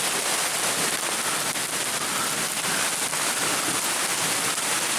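Steady rain falling on trees and grass, with scattered sharp ticks of single drops hitting close by.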